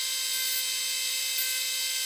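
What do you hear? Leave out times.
Electric rotary tool with a small cutting disc running at a steady high-pitched whine. It is being used to trim a rabbit's overgrown lower incisors, with faint brief ticks as the disc touches the tooth.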